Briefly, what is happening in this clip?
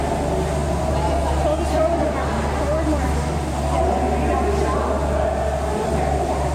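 Gym background of indistinct voices.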